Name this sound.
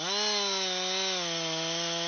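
chainsaw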